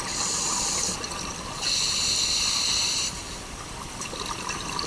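A scuba diver breathing through a regulator underwater: two rushing, hissing bursts of breath and bubbles, the second longer, over a faint crackling background.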